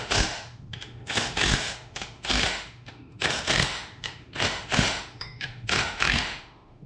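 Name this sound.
impact wrench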